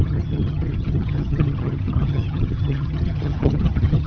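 Pedal-driven kayak under way: water washing along the plastic hull, with a steady low wind rumble on the microphone and a few faint ticks.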